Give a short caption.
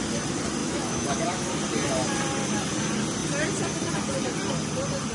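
Steady rushing noise inside an airliner cabin, with indistinct voices of people nearby.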